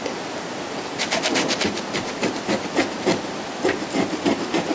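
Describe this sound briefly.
A person chewing a bite of salami pizza up close: runs of small clicking, crackling mouth noises in two stretches, with a few short, louder bursts of noise in between.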